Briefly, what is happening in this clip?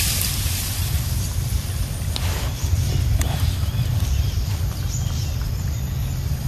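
Outdoor wind noise: a steady low rumble of wind on the microphone.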